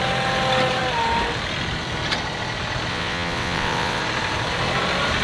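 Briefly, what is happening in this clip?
John Deere 2038R compact tractor's three-cylinder diesel running under load as the front loader scrapes and spreads dirt, with a whining note that rises and falls and a few sharp knocks from the loader and bucket.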